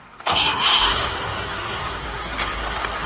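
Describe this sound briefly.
A few clicks at the ignition.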